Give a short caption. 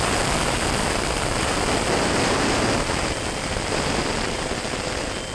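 Radio-controlled model F-86 jet in flight, heard from its on-board camera: a loud, steady jet rush mixed with wind over the airframe, with a thin whine that shifts slightly in pitch now and then. The rush fades and swells a few times.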